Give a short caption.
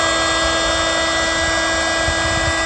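Electric powered air inflator running steadily, blowing air into one chamber of an inflatable kayak, with an even, high motor whine.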